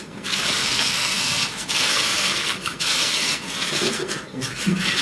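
Paper rustling as thick paper case-file folders are handled and their pages leafed. It comes in scratchy stretches of about a second each with short breaks.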